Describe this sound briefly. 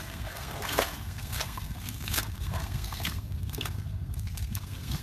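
Shallow pond water sloshing and splashing, with wet rustling of water hyacinth being pulled out and a bamboo-framed net being worked through the water.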